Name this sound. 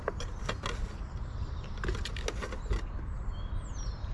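knocks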